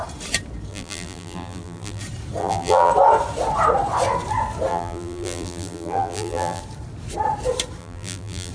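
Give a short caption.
A dog barking in bouts.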